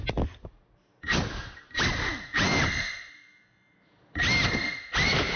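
FPV quadcopter crashing with a few quick knocks, then its motors spinning up in five short bursts that each rise quickly in pitch and cut off, while the drone lies tipped over.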